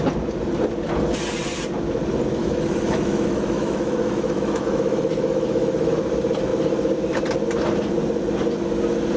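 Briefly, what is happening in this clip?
Sóller electric tram in motion, heard from the driver's cab: a steady motor and gear hum with rail noise. Three short hisses break in.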